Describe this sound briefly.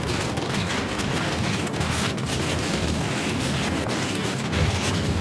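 Heavy wind buffeting the microphone: a steady, dense rumble with constant crackle.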